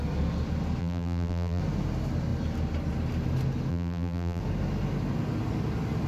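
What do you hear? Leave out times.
Passenger-cabin sound of a Scania CN270UB city bus under way: its Scania DC9 five-cylinder diesel engine drones steadily at the back, mixed with tyre and road noise.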